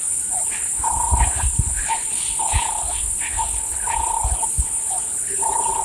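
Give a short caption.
Bush ambience.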